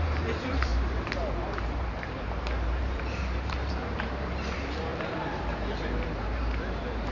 Zuidplein, Amsterdam, Netherlands - Zuidplein Ambience
Zuidplein, a "public" plaza in the Zuidas business district of Amsterdam. voices, birds, distant traffic. Binaural recording
Noord-Holland, Nederland, 10 June 2009, ~12:00